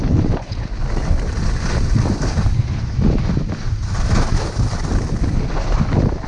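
Wind buffeting the camera's microphone during a fast ski descent, a constant low rumble, with a swelling hiss and scrape roughly every second as the skis carve turns on hard-packed snow.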